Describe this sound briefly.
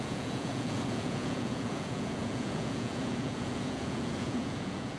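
Container freight train's flatcars rolling away along the track, the rumble of the wheels on the rails easing off as the last wagons recede.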